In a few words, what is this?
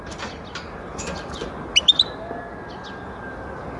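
goldfinch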